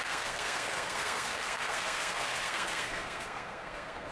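Packaging rustling and crinkling as a parcel is opened by hand, dying down about three seconds in.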